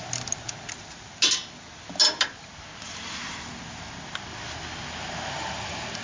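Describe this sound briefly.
Irregular light metallic clicks and taps as hands work a loosely mounted Briggs & Stratton ignition coil (magneto) and a business-card air-gap shim against the flywheel.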